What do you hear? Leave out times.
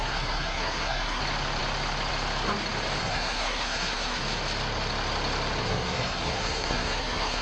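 2004 International 7400 dump truck's International DT530 8.7 L inline-six diesel engine idling steadily.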